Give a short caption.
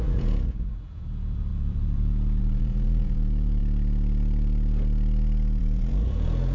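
BMW E46 323Ci inline-six on its stock exhaust, running at steady revs.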